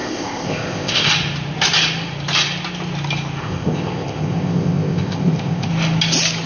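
Metal parts and tools clinking: a handful of sharp clinks spread through, over a steady low hum that starts about half a second in.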